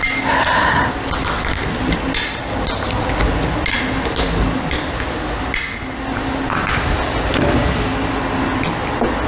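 A metal spoon clinking and scraping against a small glass bowl of rowan berries, in many irregular sharp clinks. A short ringing of the glass comes about half a second in.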